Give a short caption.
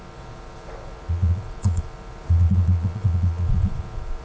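Laptop keyboard being typed on in short irregular runs, heard mostly as dull low knocks through the lectern microphone, with a few faint sharper clicks.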